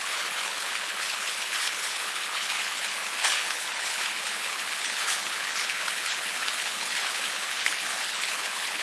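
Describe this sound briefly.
Steady rain falling on a hard surface, an even hiss with scattered sharper drop ticks.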